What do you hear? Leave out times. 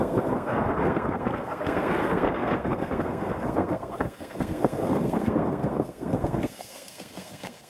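Wind buffeting and trail rumble on a helmet-camera microphone as a mountain bike rolls down forest singletrack.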